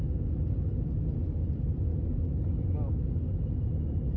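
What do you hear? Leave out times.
Jet airliner's engines and runway rumble heard from inside the cabin during the takeoff roll.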